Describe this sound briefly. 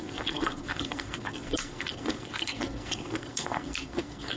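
Close-miked eating of spicy stir-fried squid and udon noodles.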